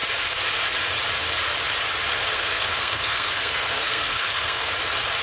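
Sliced chicken frying in oil in a nonstick pan: a steady sizzle.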